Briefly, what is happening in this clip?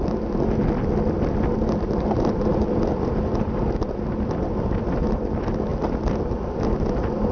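Wind rumbling and buffeting on the microphone of a racing bicycle in a fast-moving pack, with tyre noise on cracked asphalt, steady throughout.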